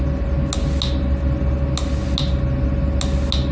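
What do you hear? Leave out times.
Push-button switch on a Mil-Tec mini dynamo camping lantern clicking as it is pressed over and over.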